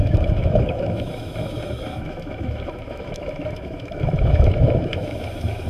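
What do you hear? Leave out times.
Underwater sound picked up by a camera in a waterproof housing.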